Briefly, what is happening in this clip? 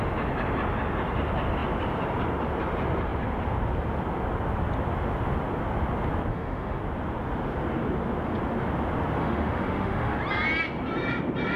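Peppercorn A1 Pacific steam locomotive 60163 Tornado and its train running at speed: a loud, steady rushing rumble with no clear beat.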